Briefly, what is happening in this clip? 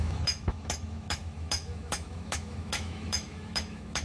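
Blacksmith's hand hammer striking metal on an anvil block.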